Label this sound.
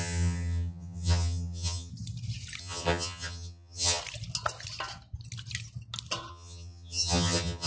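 water splashing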